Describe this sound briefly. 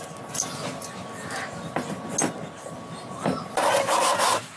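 A few sharp clicks of hard pieces being handled.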